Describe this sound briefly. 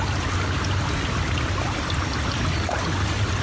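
Shallow forest creek trickling over flat rock ledges: a steady, faint babble of running water.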